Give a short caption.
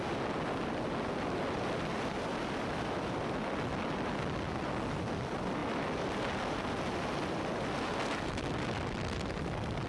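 Freefall wind rushing over the camera's microphone during a tandem skydive.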